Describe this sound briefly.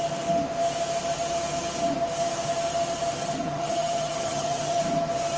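Audley large-format inkjet printer (DX5 head) printing.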